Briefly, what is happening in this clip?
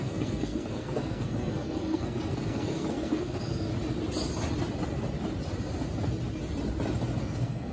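Freight cars (boxcars, tank cars and autoracks) rolling past close by.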